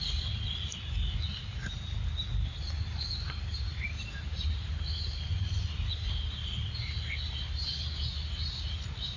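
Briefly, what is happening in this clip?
Forest ambience: a steady chorus of insects chirring in a high band, with scattered short bird chirps, over a low rumble.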